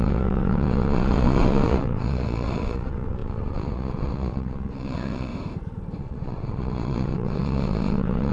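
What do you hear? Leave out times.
Vespa Primavera S 150 scooter's single-cylinder four-stroke engine pulling away and running at low road speed.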